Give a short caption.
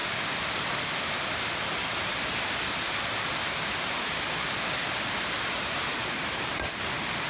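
Steady rush of a fast-flowing river in the background.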